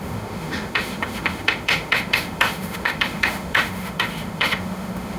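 Chalk tapping and clicking on a blackboard as an equation is written: an irregular run of sharp taps, starting about a second in.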